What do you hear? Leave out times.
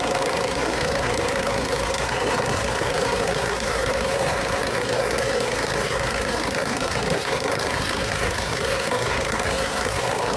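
Honda GX270 gas engine running steadily on a Wacker Neuson DPU 5045 reversible plate compactor, with the plate vibrating against asphalt in a fast, even pulse as the machine is walked across the pavement. The GX270 replaces the compactor's original diesel engine.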